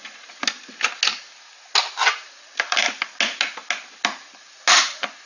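Small plastic access cover over a BMW i8's hood-release pull cord being handled and pressed back into its opening in the door jamb: a string of irregular plastic clicks and taps, with a louder, longer one about five seconds in.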